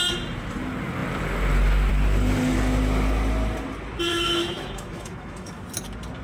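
Street traffic: a vehicle horn gives two short toots about four seconds apart, and between them a motor vehicle's engine rumbles loudly as it passes.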